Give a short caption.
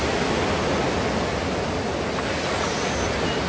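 Ocean surf breaking along a sandy beach, heard as a steady rushing wash, with some wind mixed in.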